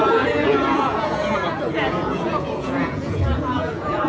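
Several people talking at once, voices chattering in a room.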